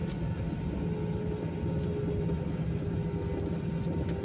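Airliner's jet engines running at low power before takeoff, heard inside the cabin: a steady low rumble with a faint, even whine held over it.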